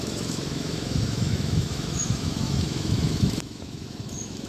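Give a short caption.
Shallow pond water splashing and sloshing as a hand works through it, over a low rumble.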